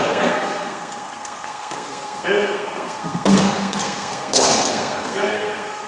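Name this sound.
cricket ball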